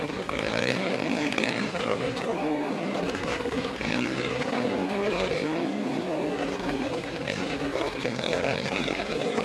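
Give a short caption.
Dirt bike engine heard close up from the bike being ridden, revving up and down continuously with the throttle as it rides a rough trail.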